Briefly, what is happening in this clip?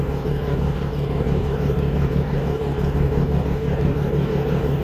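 Diesel grain truck engine idling steadily, loud and close, heard from right beside its exhaust.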